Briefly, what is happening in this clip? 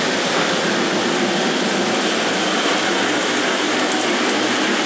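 Lionel model train running on three-rail track: a steady mechanical rumble of wheels and gearing on the metal rails.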